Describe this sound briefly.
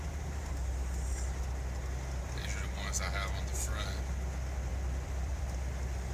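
Jeep Wrangler driving on the road, heard from inside the cabin: a steady low engine and road drone.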